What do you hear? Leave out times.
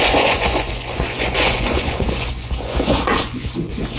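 Soft crinkling and rustling of packing stuffing as gloved hands push it into a leather handbag, with a few light clicks and knocks.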